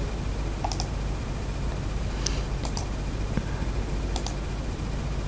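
A handful of faint computer mouse clicks, some in quick pairs, over a steady low background hum.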